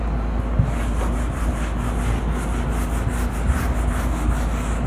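Whiteboard eraser rubbing across a whiteboard in quick back-and-forth wiping strokes, starting about a second in.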